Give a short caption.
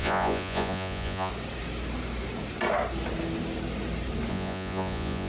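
Chicken pieces sizzling in olive oil in a deep stir-fry pan on medium-high heat, with a few knocks of the stirring utensil against the pan.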